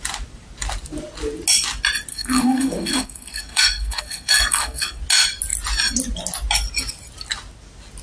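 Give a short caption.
A metal spoon clinking and scraping against a plate as pieces of batagor are cut and scooped.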